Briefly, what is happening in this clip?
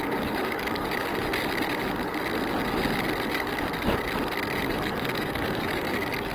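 Wind and road noise rushing over the microphone of a bicycle descending a mountain road fast, with the bike rattling.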